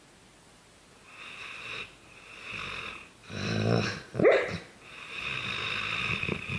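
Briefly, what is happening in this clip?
A sleeping, dreaming dog making noises.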